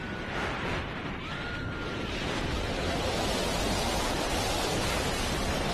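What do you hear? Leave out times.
Wind rushing hard over the microphone of a roller coaster's front row as the B&M hyper coaster train runs along the track.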